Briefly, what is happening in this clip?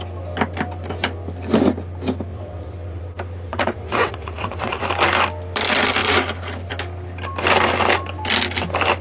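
Plastic highlighter markers clicking and clattering as they are handled, set down on a desk and slotted into clear acrylic organizers, in clusters of rapid knocks with short pauses between. A steady low hum runs underneath.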